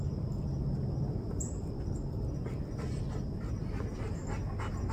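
Steady outdoor background noise: a low rumble with a faint, steady high-pitched tone over it, and a few faint light ticks in the second half.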